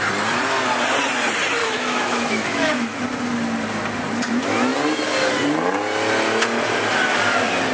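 Hummer H3 engine revving up and down again and again as the SUV is driven off-road at low speed.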